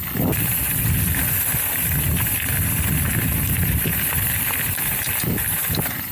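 Mountain bike being ridden over a dirt trail: a heavy, uneven rumble of wind buffeting on the camera's microphone mixed with tyre noise, with scattered clicks and rattles from the bike over bumps.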